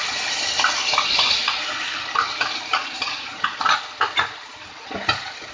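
Food sizzling in a hot metal pan as an arrowroot-and-soy-sauce slurry is poured in to thicken the sauce. A metal spoon stirs the soya chunks and vegetables, clinking and scraping against the pan again and again from about half a second in.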